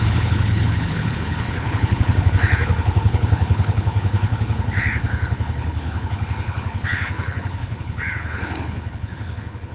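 Crows cawing, four single caws spaced a couple of seconds apart, over the steady low, pulsing throb of an engine running.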